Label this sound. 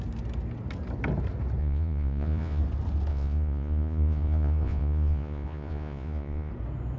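wind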